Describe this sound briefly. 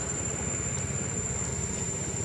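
Steady low hum of a motor engine running, with a thin high-pitched whine held steady above it.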